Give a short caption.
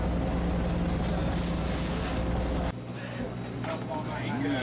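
Fishing boat's engine running with a steady low drone while underway.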